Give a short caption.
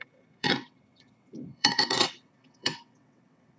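Metal spoon clinking and scraping against a ceramic bowl of noodle soup while scooping.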